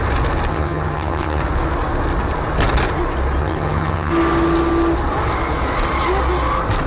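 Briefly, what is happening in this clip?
Car cabin road and engine noise recorded by a dashcam at highway speed, loud, steady and distorted, with a heavy low rumble.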